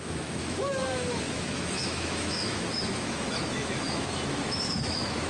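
Steady outdoor noise picked up by an amateur's handheld microphone. About half a second in there is one short rising call, and in the middle a few short high chirps.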